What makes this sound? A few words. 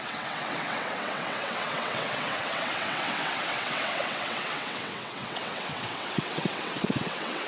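ocean waves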